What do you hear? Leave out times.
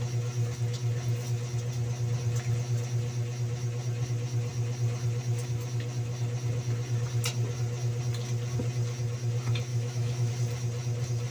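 Eating sounds from someone tearing and chewing roast chicken by hand, heard as scattered sharp clicks and smacks. Under them runs a steady low mechanical hum.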